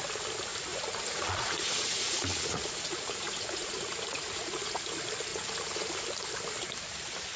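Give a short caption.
Running water trickling and pouring.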